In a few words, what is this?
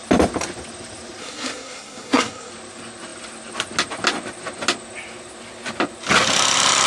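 drill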